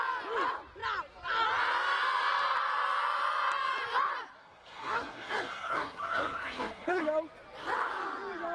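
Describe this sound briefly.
A group of young football players chanting and yelling together in long held shouts.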